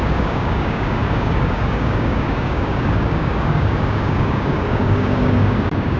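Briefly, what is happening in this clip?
Steady rushing noise of heavy rain and running floodwater mixed with road traffic.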